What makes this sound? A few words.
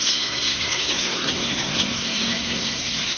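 frying onions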